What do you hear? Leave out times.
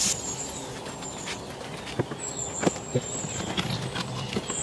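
Cooking sounds: scattered knocks and clicks of a knife and utensils on a wooden board.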